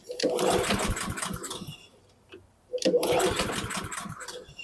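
Two pulls on the recoil starter of a Honda GCV160 lawn mower engine, each a fast clattering crank lasting about a second and a half that spins down without the engine catching. It will not start even after a shot of starter fluid, a sign of the carburetion trouble the owner is chasing.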